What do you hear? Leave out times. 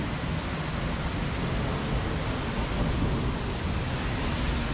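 Log flume ride: the log boat moving through its water channel with a loud, steady rush of churning water and splashing.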